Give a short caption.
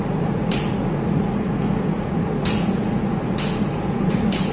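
A handful of sharp, short clicks at irregular intervals over a steady low hum.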